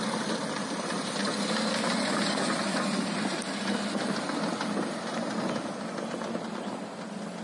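Maruti Suzuki Alto 800's small three-cylinder petrol engine running as the car drives past over a stony dirt track, with tyres crunching on gravel. It gets louder as the car passes close, about one and a half to four and a half seconds in, then fades as it pulls away.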